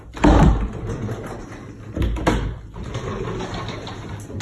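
Hollow bifold closet door being handled and pulled open: a sharp knock about half a second in, scuffing and creaking, and two more knocks, one about two seconds in and one near the end.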